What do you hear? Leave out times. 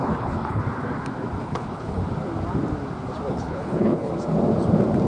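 Thunder rumbling.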